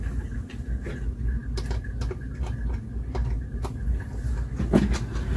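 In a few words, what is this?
tool handling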